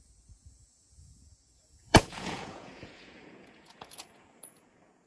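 A single 6mm Creedmoor rifle shot about two seconds in, with a long rolling echo that dies away over about two seconds. A few sharp clicks follow.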